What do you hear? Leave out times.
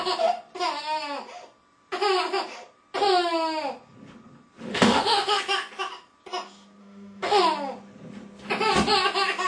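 A toddler laughing in repeated loud bursts, with several sharp knocks of a wooden drawer being banged shut among the laughs.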